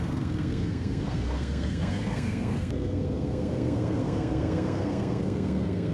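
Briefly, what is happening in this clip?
Several sportbike engines running and revving as a group of motorcycles pulls away.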